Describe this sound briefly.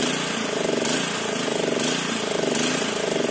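Honda GX160 single-cylinder four-stroke engine running steadily.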